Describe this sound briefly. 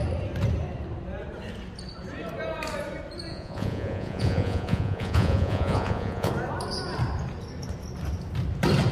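Indistinct voices in a school gymnasium, with a ball thudding on the hardwood floor or being struck several times at irregular moments.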